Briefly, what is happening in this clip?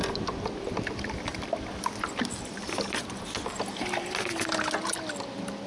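Spinning reel cranked as a small crappie is reeled to the boat and splashes at the surface, with many short clicks and knocks from the reel and tackle.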